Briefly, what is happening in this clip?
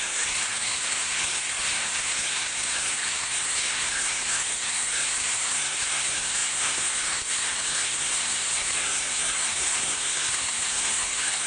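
Rows of powerlooms running together in a weaving shed, a loud, dense, unbroken clatter of many looms beating at once.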